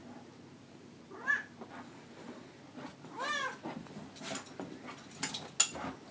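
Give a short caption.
Two dogs at play.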